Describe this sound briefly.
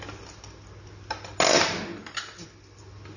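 Stock knife, a long hooked bench knife pivoting on an anvil, chopping down through a dry stick.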